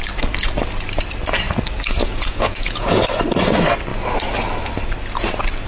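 Close-miked chewing of soft pork brain: a rapid run of wet mouth clicks and lip smacks.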